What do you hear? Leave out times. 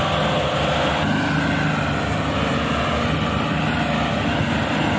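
Ford three-cylinder diesel tractor engine working hard under a heavy load, running loud and steady.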